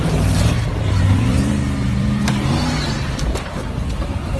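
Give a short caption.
Lifted 4x4 SUV's engine revving hard and unevenly while it climbs a steep rock ledge, its pitch rising and falling over and over as the throttle is blipped.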